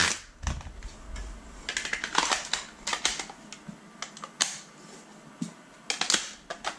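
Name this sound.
cordless drill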